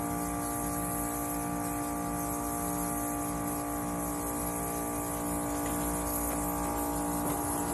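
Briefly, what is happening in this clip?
WCI dehumidifier's compressor running with its fan motor dead: a steady hum with a slow, regular pulsing.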